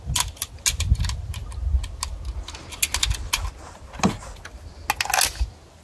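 A series of sharp metallic clicks as 9mm cartridges are pressed one at a time into a CZ 75 B pistol magazine. Near the end comes a louder metal clack as the pistol is made ready to fire.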